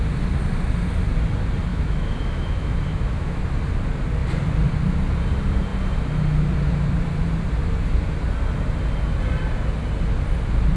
SPOT-Taipei Film House, Taipei - Environmental sounds
Environmental sounds, walking on the Road, Traffic Sound, Binaural recordings, Zoom H4n+ Soundman OKM II
6 February 2014, 14:18